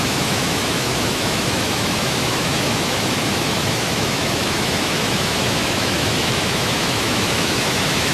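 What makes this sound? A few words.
noise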